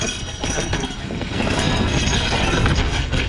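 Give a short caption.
Gravel bike rolling over a rocky dirt road: tyres crunching on loose stones and the bike rattling.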